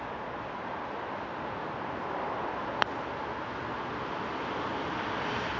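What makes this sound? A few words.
golf putt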